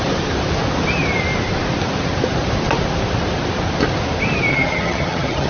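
A sharp wooden knock about halfway through and a lighter one a second later, from kindling being split with a small blade on a wooden board, over a steady background hiss. A short falling whistled call, likely a bird, sounds twice.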